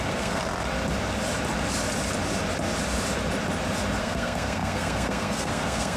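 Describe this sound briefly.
Pencil sketching on paper: short scratchy strokes and light ticks of the lead over a steady background hum.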